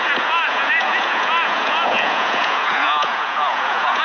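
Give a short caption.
Footballs being kicked and bouncing on a training pitch: scattered sharp thuds. Underneath runs a dense, steady chatter of short, high, chirping calls.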